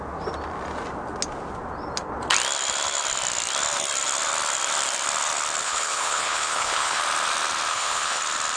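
A cordless SDS rotary hammer with a 12 mm bit starts about two seconds in and runs steadily, hammer-drilling a bolt hole into hard rock.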